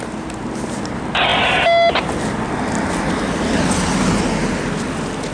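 A car passing on the street, its noise swelling to a peak about three and a half seconds in and then easing off. About a second in comes a short burst from a two-way radio with a brief beep.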